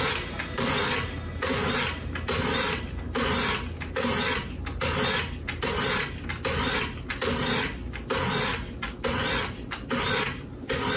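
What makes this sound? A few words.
knife sharpening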